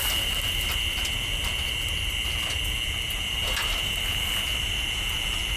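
Night insects chirring in one steady, unbroken high-pitched chorus. A single sharp click comes about three and a half seconds in.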